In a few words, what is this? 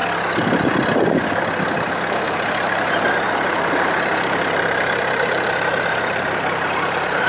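loader engine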